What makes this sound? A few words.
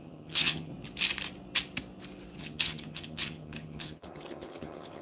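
modelling clay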